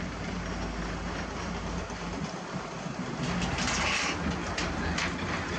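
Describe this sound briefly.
A heavy diesel engine idling steadily.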